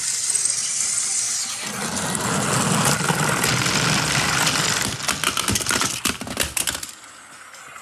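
Motorized toy train running on plastic track: a steady whirring rattle of its motor and wheels, which fills out about one and a half seconds in, followed by a quick run of sharp clicks and knocks before the sound drops away near the end.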